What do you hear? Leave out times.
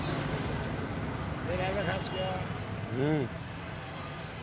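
Swaraj 855 FE tractor's diesel engine idling steadily.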